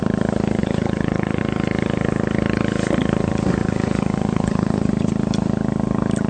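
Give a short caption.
A small fishing boat's engine running steadily, a constant even drone.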